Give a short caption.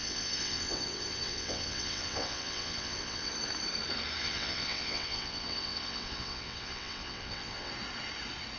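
Diesel freight locomotive and train with a steady, high-pitched wheel squeal over a low engine rumble.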